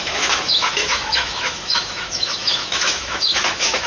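Flip-flop footsteps slapping irregularly on a concrete path as a man walks, with short high chirps in the background.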